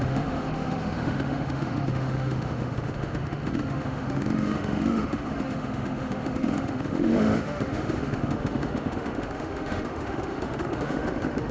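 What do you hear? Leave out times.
Dirt bike engine running under way on a trail ride.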